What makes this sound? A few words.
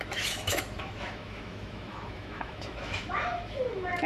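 canning jar lid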